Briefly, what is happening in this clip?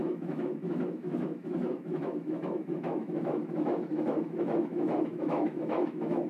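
Fetal heartbeat played through an ultrasound scanner's Doppler audio.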